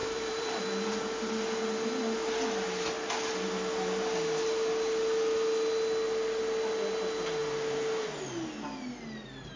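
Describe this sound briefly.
Canister vacuum cleaner running with a steady motor whine.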